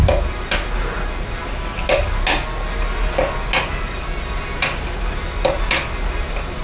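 Buttons on a landline telephone's keypad being pressed one at a time: about ten short clicks at irregular spacing.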